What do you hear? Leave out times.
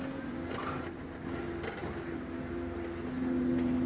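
Bus engine cooling fan running with a steady hum, heard inside the moving bus, along with scattered interior rattles.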